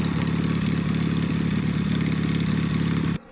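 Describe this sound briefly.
Harley-Davidson Ironhead Sportster's air-cooled V-twin idling steadily through open straight pipes.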